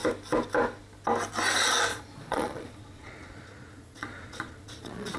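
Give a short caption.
A Catcheside Forged Geometry gyuto (230 mm chef's knife) dicing an onion on a wooden chopping board.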